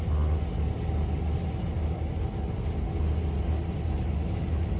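Steady low rumble of a car driving at highway speed, heard from inside the cabin: road and engine noise with no change in pace.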